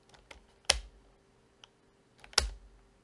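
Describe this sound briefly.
Computer keyboard being typed on.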